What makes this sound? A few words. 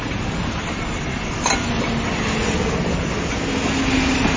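metal tools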